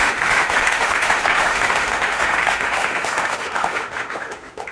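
Audience applauding, a dense patter of many hands clapping that thins out and dies away in the last second or so.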